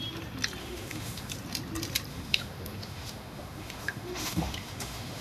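Eating by hand: fingers working water-soaked rice in a steel bowl, then chewing, with scattered small clicks.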